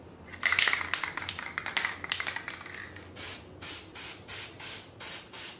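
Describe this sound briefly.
Aerosol can of metallic gold spray paint.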